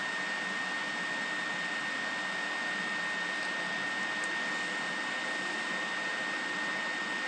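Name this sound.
computer fan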